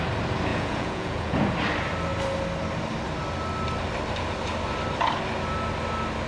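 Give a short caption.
Busy street traffic and a heavy diesel truck engine running, with scattered sharp clanks from the construction work.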